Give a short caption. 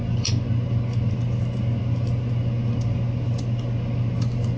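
Scattered sharp clicks and small cracks of large cooked prawns' shells being broken, peeled by hand and bitten.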